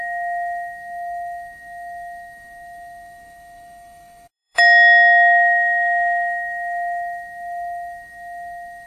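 A bell rings with a clear tone and a long, pulsing decay. The ring is cut off abruptly about four seconds in, and the bell is struck again half a second later and rings on.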